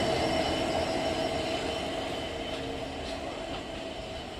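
Diesel engine of an Indian Railways WDP4D locomotive, an EMD 16-cylinder two-stroke, running close by with a steady hum over the rumble of the moving train, fading away as the two pass each other.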